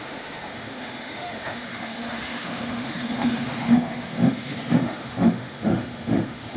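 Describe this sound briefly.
Steam locomotive working a train away.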